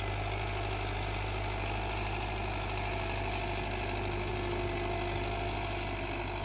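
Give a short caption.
Belarus tractor's diesel engine running steadily as it pulls a 16-disc harrow through ploughed soil.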